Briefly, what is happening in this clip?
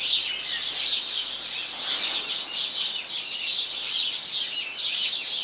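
Many birds chirping at once: a continuous, dense high chatter with no breaks.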